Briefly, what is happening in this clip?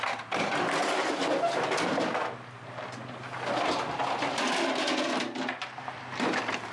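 Emptied refrigerator cabinet scraping and knocking against a pickup truck bed as it is wrestled in, in irregular bursts of clatter with quieter pauses between them.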